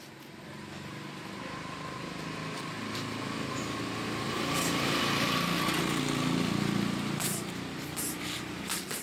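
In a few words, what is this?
passing vehicle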